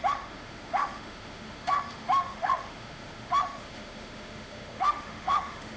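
A dog barking repeatedly in short single barks, eight or nine in all, with a pause of about a second and a half in the middle. A sharp click comes right at the end.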